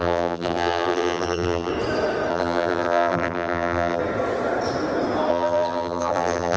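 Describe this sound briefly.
Futsal ball being kicked and bouncing on an indoor sports-hall floor, with short high squeaks of shoes on the court and players calling out, all echoing in the hall.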